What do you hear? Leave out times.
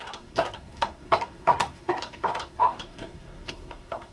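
Water poured from an electric kettle into a glass French press of coffee grounds, the pitch rising as the press fills.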